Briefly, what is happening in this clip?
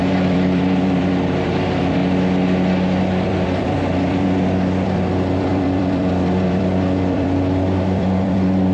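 John Deere Z970R zero-turn mower running at full throttle while mowing.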